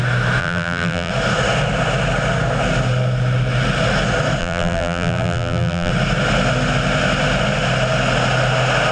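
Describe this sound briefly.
Model aircraft engine running loudly and steadily, with a low hum and its overtones holding nearly level throughout.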